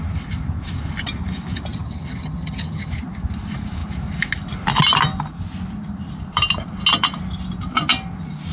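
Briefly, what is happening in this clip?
Scattered metallic clicks and clinks of an Allen wrench and loose screws as the Allen head screws of a Harley-Davidson primary inspection cover are worked out.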